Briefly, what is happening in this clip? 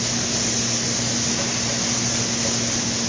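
Steady room tone: an even, constant hum with a low electrical buzz under it and a soft hiss.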